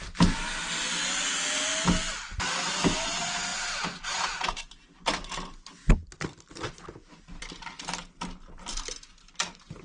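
Cordless screwdriver running in two bursts of about two seconds each, backing out the cover-plate screws of a wall light switch. After that come scattered clicks and knocks as the plate and switch are handled, with one sharp knock near the middle.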